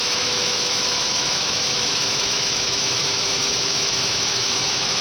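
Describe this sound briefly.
Machinery of a PET bottle recycling and washing line running: a loud, steady whooshing whir with a faint steady hum underneath, unchanging throughout.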